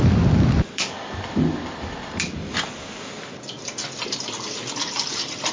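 Wind buffeting the microphone, cut off abruptly about half a second in; then two sharp clicks a second and a half apart, followed by a faint trickle of water being poured from a plastic bottle into a metal camping pot.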